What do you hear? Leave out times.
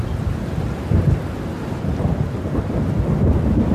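Heavy rain falling steadily, with rolling thunder.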